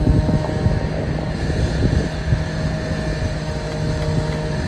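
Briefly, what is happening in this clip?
Distant diesel freight locomotive approaching on the main line, a steady engine drone with several held tones.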